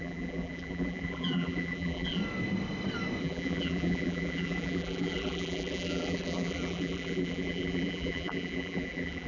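Southern Class 377 Electrostar electric multiple unit pulling out of the station: a low rumble of wheels on rail with a steady high electric whine. From about one and a half seconds in, a run of short falling chirps repeats under a second apart for about five seconds.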